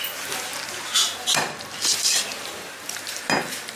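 Kitchen clatter: two sharp knocks of metal kitchenware, about two seconds apart, with faint clinking between them.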